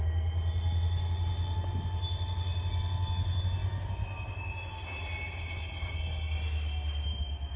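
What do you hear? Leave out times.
Freight cars rolling slowly through a hump yard, their steel wheels squealing in several high, slowly wavering tones over a heavy low rumble.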